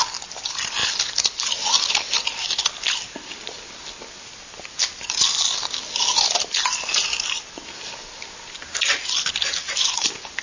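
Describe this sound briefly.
Close-up chewing of powdery real snow: soft crunches and crackles come in bouts, with a few sharp snaps.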